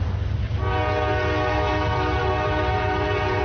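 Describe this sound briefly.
Norfolk Southern freight locomotive horn sounding several tones at once.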